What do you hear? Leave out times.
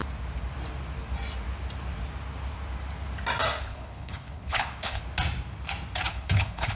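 Wooden pestle pounding in a clay mortar, mashing boiled fish into curry paste. Soft handling sounds come first.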